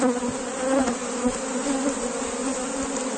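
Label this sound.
honeybees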